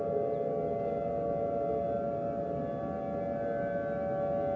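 Civil defense siren sounding one long, steady wail that slowly rises in pitch, over a noisy low rumble.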